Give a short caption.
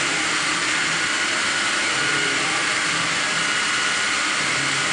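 Masterwood Project 300 V2 CNC router running: a loud, steady machine noise with a high whine that comes and goes.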